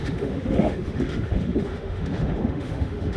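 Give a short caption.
Wind rumbling on a phone microphone on an open ocean pier, with faint voices of people in the distance.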